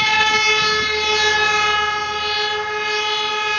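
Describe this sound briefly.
Electric motor and propeller of a radio-controlled foam flying wing humming in flight.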